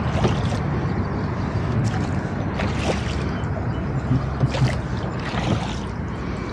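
Oars of a flat-bottomed rowboat dipping and pulling, water splashing and trickling off the blades every couple of seconds, with a couple of sharp knocks.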